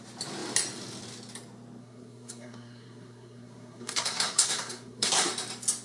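Metal spice tin with a pry-up lid being worked at by hand as someone struggles to get it open: a few bursts of clicking and scraping, over a steady low electrical hum.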